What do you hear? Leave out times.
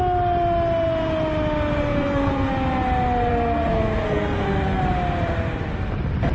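Fire truck siren sounding while the rig drives.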